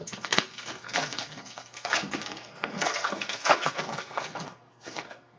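Foil wrapper of a Panini Mosaic trading-card pack crinkling and tearing as it is opened by hand: a dense run of crackles for about five seconds, then a few scattered soft rustles.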